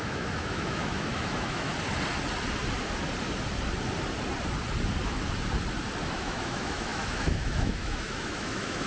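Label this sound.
ocean surf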